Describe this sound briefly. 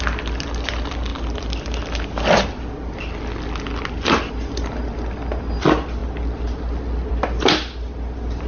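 Floam slime, white slime packed with foam beads, crunching and crackling as hands press and dig into the bead layer.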